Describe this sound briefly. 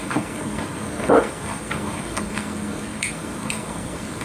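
Eating by hand.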